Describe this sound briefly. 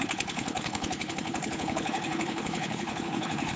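Single-cylinder diesel engine of a công nông farm truck running steadily while the truck drives, a fast, even chugging.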